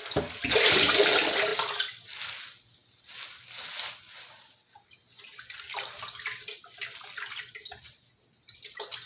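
Water splashing in a pot of rinse water in a sink as washed kale leaves are lifted out, with a loud pouring splash about half a second in, then softer splashes and drips.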